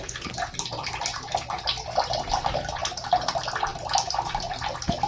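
Water in a filled bathtub sloshing and trickling, with many small irregular splashes.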